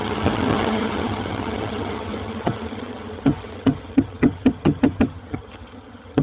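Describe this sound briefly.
A honey bee swarm buzzing as it is tipped from a plastic tub into a nuc box.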